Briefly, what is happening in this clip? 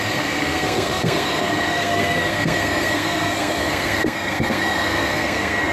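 Crumpled newspaper and plastic sheeting rustling in several bursts as they are handled and pulled about, with a few sharp clicks and knocks. Under it runs a steady machine hum with a thin high whine.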